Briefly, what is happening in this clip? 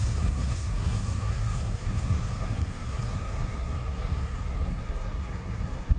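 Diesel locomotive at the tail of a freight train passing close by.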